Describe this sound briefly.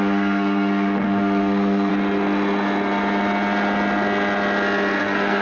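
Engine and rotor of a homemade single-seat helicopter running at a steady, unchanging pitch as the machine lifts off and hovers a few feet off the ground.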